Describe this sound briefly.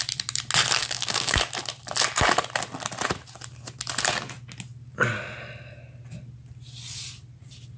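Foil wrapper of a trading-card pack crinkling and tearing as it is ripped open.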